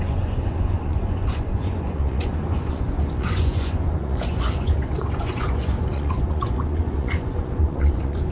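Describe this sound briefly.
Water lapping and dripping around a boat hull and bridge pylon, many small irregular splashes and drips over a steady low rumble.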